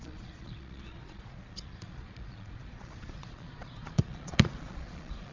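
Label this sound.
football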